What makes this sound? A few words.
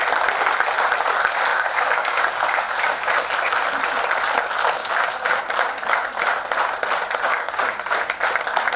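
applause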